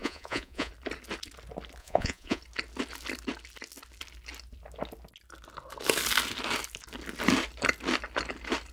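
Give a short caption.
Close-miked crunching and chewing of deep-fried menbosha (shrimp toast): a long run of crisp bites and chews.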